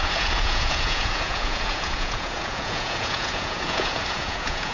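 Wind buffeting the microphone as an irregular low rumble, strongest in the first second or two and then easing off.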